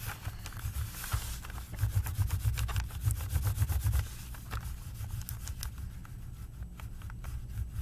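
Gray crayon rubbed on its side across paper lying over crinkled scrap paper: a continuous scratchy rubbing made of many quick strokes, with a low rumble underneath that grows heavier in the middle.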